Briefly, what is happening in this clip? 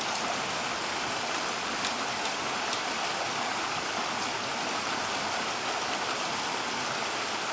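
Shallow boulder-strewn creek rushing steadily over and between rocks.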